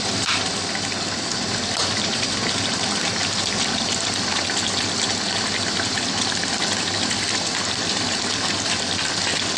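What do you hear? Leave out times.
Chicken in yogurt-and-cream gravy sizzling steadily in a kadai over a low flame.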